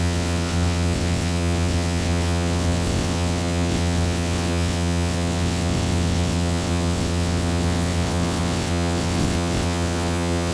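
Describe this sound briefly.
Waterfall: a loud, steady rush of falling water, an even hiss with no breaks or changes.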